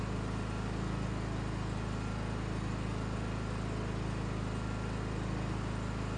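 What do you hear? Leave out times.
Tractor engine running steadily at an even, unchanging speed.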